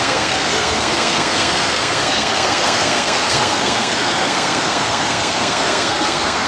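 Muddy flash-flood water rushing past in a steady torrent.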